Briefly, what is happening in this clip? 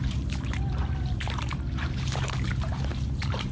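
Shallow floodwater splashing and sloshing in irregular short bursts as someone moves through it, over a steady low hum.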